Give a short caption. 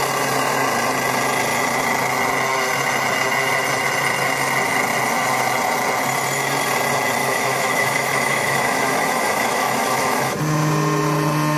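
CNC stone engraving machine's spindle running a burr that grinds lettering into black granite: a steady grinding noise over a constant motor hum.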